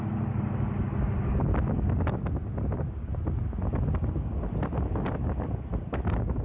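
Wind buffeting the microphone of a camera held at an open window of a moving car, over the car's low road and engine hum. The hum is steady for the first couple of seconds; after that the wind hits the microphone in irregular gusts, and the noise drops off suddenly at the end.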